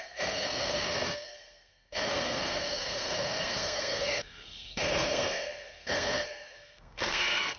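Compressed-air blow gun blasting air in bursts, a few short puffs and then longer blasts of one to two seconds, clearing water out of the spark plug wells so it does not get into the engine. Near the end a cordless ratchet whirs briefly.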